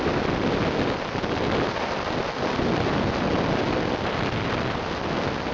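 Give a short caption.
Steady, loud wind rush over the microphone of a Piaggio NRG Extreme 50cc two-stroke scooter ridden near top speed, about 85–90 km/h. Underneath it, the engine with its Yasuni R exhaust is running flat out, largely masked by the wind.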